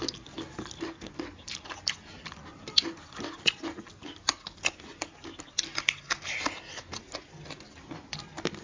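Close-up mouth sounds of two people eating rice and curry by hand: irregular wet chewing and lip-smacking clicks, with an occasional crunch of raw carrot.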